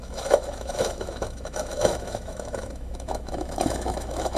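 Clear plastic packaging of a diamond painting kit crinkling and rustling as it is handled close to the microphone, with irregular sharp crackles, the loudest about half a second in and just before the end.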